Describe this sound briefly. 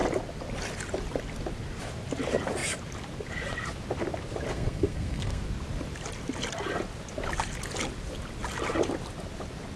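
Choppy water lapping against the hull of a drifting jet ski, with wind on the microphone and scattered small knocks.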